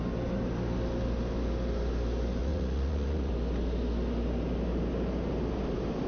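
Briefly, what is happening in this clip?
Automatic tunnel car wash heard from inside the car: a loud, steady mix of water spray hitting the body and glass over the rumble and whine of the tunnel's equipment.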